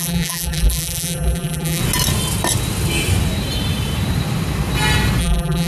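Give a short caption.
Scattered clinks of a stainless-steel spoon against a steel mug as sandwich filling is spooned out, over a steady low rumble of street traffic.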